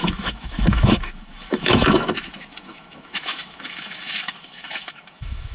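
Knocks, thumps and rustling from inside a parked car as a dog and a person climb out through the open driver's door, loudest in two short clusters in the first couple of seconds.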